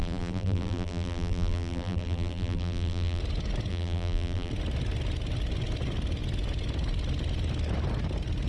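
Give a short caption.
Verner Scarlet 3V three-cylinder radial engine and propeller of a Legal Eagle XL ultralight running steadily at high power on a ground roll across grass.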